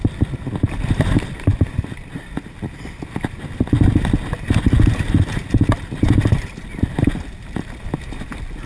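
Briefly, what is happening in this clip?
A mountain bike rolling fast over a bumpy dirt trail, its frame and drivetrain rattling and knocking irregularly, with wind rushing over the camera microphone.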